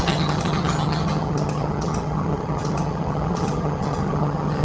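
Computer mouse clicking a few times, some clicks in quick pairs, over a steady low electrical hum.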